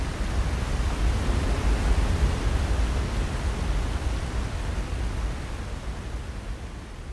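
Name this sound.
rushing noise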